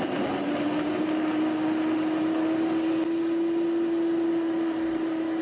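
Meichen high-speed countertop blender motor spinning up at the start, then running at a steady high pitch over a hiss. It is grinding dry-fried shiitake, dried shrimp and laver into powder.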